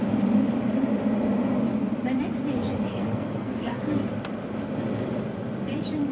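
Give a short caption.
Fukuoka City Subway 3000-series linear-motor train heard from the cab, running through a tunnel.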